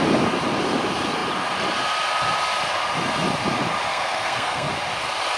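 Steady engine drone of John Deere 6215R tractors at field work, the nearer one driving a power harrow drill through ploughed soil, with a faint high steady whine over it.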